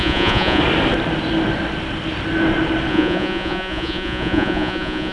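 Twin-engine jet airliner flying overhead: steady engine noise with a held low hum and a fainter high whine.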